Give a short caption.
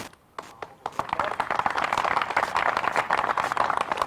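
A group of people clapping.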